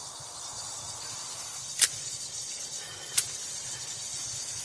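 Coleman Dual Fuel camp stove hissing steadily as its burner is being lit, with two sharp clicks of a long lighter about two seconds and three and a half seconds in.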